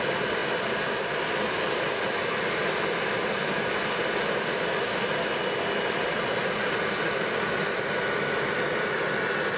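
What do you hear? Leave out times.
Leaf blower running flat out.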